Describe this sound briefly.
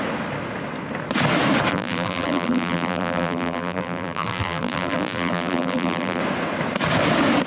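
Aerial firework shells bursting in a fireworks display.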